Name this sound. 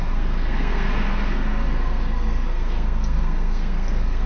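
car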